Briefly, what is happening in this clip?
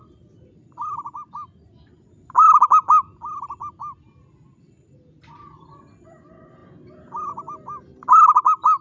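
Zebra dove (perkutut) cooing.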